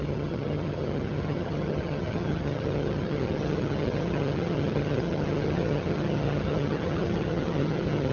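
PATH PA5 subway train standing at the platform, its onboard equipment giving a steady low hum with a drone underneath. It gets slightly louder over the first few seconds.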